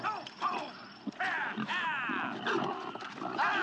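Several domestic pigs grunting and squealing as they root in a flower bed, with a run of squeals about one and a half seconds in.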